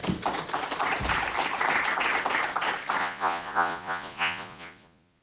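Light applause from a seated audience, many scattered hand claps that stop abruptly about five seconds in.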